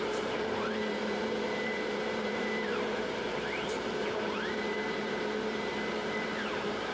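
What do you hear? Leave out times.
Surface grinder running with a steady motor hum while its wheel grinds a steel washer held on a magnetic chuck.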